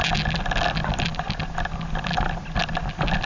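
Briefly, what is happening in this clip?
Mountain bike riding over a loose, stony dirt track: tyres crunching on gravel under a constant rattle, with sharp knocks as the bike jolts over rocks.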